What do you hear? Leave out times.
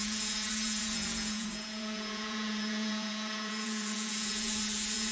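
Electric random orbital sander with a 120-grit disc running steadily while sanding the trimmed edges of laminate on a plywood tabletop: a steady motor hum under the hiss of the disc.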